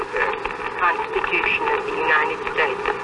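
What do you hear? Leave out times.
Voices reciting the presidential oath of office on an old, hissy, muffled recording.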